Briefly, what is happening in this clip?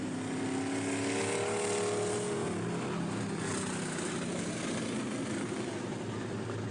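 Super Street dirt-track race car engines running around the oval, their pitch rising and falling as the cars accelerate and pass.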